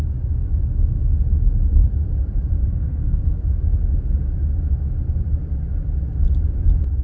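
Low, uneven rumble of a car rolling slowly along a paved road, heard from inside the car, flickering constantly. It drops away sharply right at the end.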